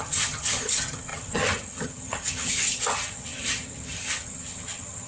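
Hands massaging a man's head and face: soft rubbing and handling with a few light clicks, and one sharper knock about one and a half seconds in.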